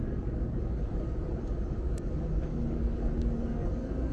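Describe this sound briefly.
Airliner cabin noise in flight: the steady low rumble and rushing of the jet engines and airflow, heard from inside the cabin.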